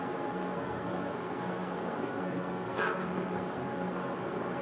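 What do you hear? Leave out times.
CNC drawing machine's stepper motors humming steadily with a few fixed tones as the machine moves a fountain pen over paper. Occasional sharp clicks break in.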